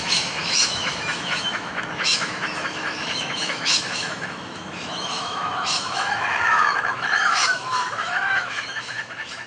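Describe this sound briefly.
Outdoor birdsong: several birds chirping and calling over a faint steady hiss.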